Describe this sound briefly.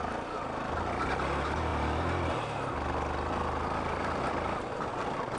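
Yamaha FZ motorcycle engine running as the bike is ridden.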